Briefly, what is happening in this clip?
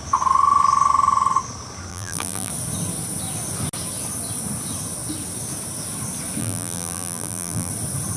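Insects chirring steadily in the background.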